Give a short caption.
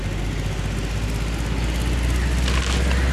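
Low steady rumble of a vehicle engine, slowly growing louder.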